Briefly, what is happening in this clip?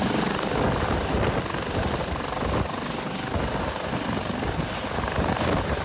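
Eurocopter Dauphin-type twin-turbine helicopter taking off.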